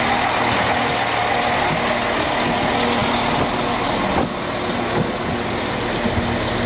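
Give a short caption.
Transport for Wales diesel multiple unit running past slowly, its underfloor engines humming steadily.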